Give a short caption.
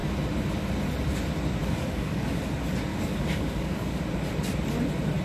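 Steady low hum of the interior of a 71-631-02.02 tram at a near standstill, with a few faint ticks.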